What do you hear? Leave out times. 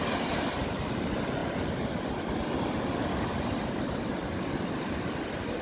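Strong wind rumbling on the microphone over the steady wash of surf breaking on the beach.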